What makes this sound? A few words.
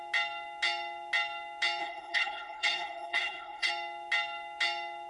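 church bell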